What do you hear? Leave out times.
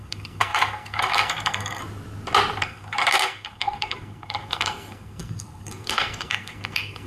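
Hands handling a Braun Nizo S30 Super 8 camera, its leather case and small parts: irregular clicks, taps, light knocks and rustling.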